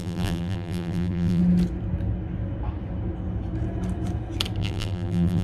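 Light handling noise: scattered small clicks and rustles as a card hang tag is held and turned by hand, over a steady low hum.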